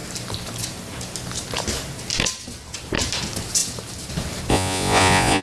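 Standard poodle puppy moving about on a hard tile floor close by: scattered light clicks and ticks of claws and mouthing, broken by three sharp, loud clicks in the second half.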